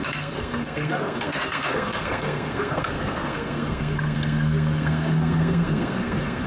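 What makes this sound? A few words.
cutlery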